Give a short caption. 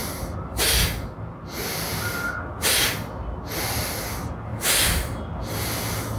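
A man breathing forcefully through the nose in time with chest-level arm-pulling stretches during a pranayama exercise.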